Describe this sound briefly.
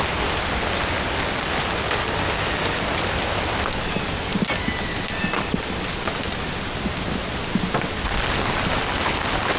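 Light drizzle falling: a faint, steady hiss with scattered ticks of single drops.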